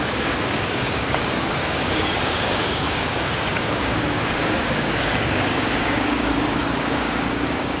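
Cars and an auto-rickshaw driving slowly through a flooded road, engines running and tyres churning through the water in a steady wash of noise.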